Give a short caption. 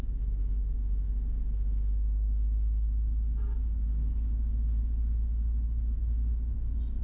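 A car driving, heard from inside the cabin as a steady, loud low rumble of engine and road noise.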